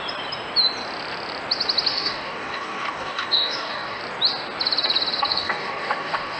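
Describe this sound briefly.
Small songbirds singing: short high phrases with two fast, rattling trills, over the steady hiss and thin high whine of a trail camera's microphone.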